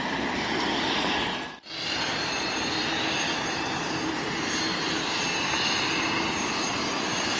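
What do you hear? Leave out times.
Distant jet aircraft engine noise, steady throughout: a small business jet taxiing.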